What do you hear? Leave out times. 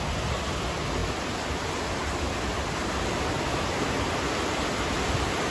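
Heavy rain pouring down in a steady, even hiss.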